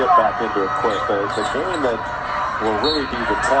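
A TV play-by-play commentator's voice from a college basketball broadcast, quieter than the host's voice around it, over a basketball being dribbled on a hardwood court.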